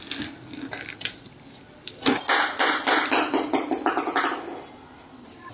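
A quick run of hollow plastic knocks and clatters, about five a second for roughly two and a half seconds starting a little over one and a half seconds in, as a toddler handles and bangs a large white plastic tub.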